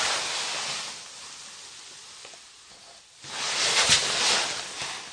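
Two swells of soft rustling noise, the second with a faint low thump in it about four seconds in.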